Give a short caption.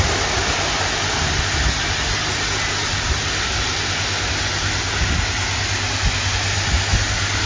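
Automatic car-wash machine running: a steady hiss of high-pressure water spray over the low hum of its motors and pumps.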